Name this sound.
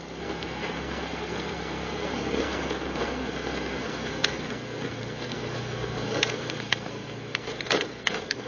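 motorcycle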